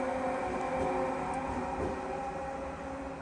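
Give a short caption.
Red DB electric locomotive moving away: its motors whine at a few steady pitches over a rumble of wheels on rail, slowly fading.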